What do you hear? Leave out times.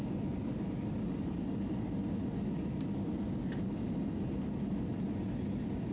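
Cabin noise inside an Airbus A321neo in flight: the steady low drone of the engines and the airflow over the fuselage, with a constant hum.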